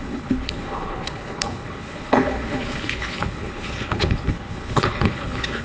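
Paper and a document folder handled on a wooden lectern: scattered light clicks and knocks, the loudest about two seconds in and another about four and a half seconds in.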